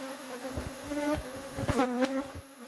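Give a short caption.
Honeybees buzzing around an opened hive, a dense steady hum that keeps swelling and fading as bees fly close past, from a defensive colony disturbed by the inspection. Frequent short knocks and scrapes come from the hive box and frames being handled.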